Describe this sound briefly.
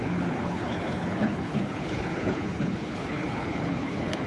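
A 681/683-series limited express electric train rolling through the station, its wheels clacking over rail joints in a repeated rhythm.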